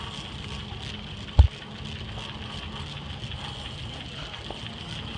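Walking through a big store behind a rolling shopping cart: a steady low rumble of store background noise with faint, evenly spaced ticks from wheels and footsteps. One dull thump comes just under one and a half seconds in.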